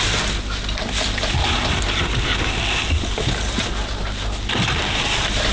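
Dry hay rustling and crackling as it is handled and gathered by hand, with scattered small clicks and a louder rustle about four seconds in.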